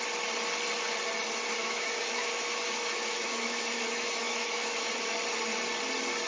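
A small motor's steady whirring hum over a hiss, unchanging in pitch and level.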